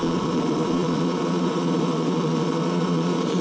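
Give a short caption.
ClimateMaster geothermal heat pump running in cooling mode: a steady hum with a faint constant tone and no change.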